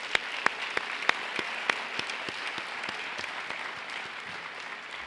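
Audience applauding, with one person's louder, sharper claps standing out at about three a second. The applause dies away near the end.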